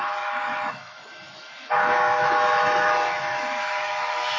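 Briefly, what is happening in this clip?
A diesel freight locomotive's air horn sounds a series of blasts for a grade crossing.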